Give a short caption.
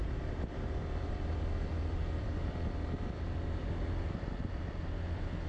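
Motor scooter engine running at road speed, its note rising and falling with the throttle, over a heavy, steady rumble of wind and road noise.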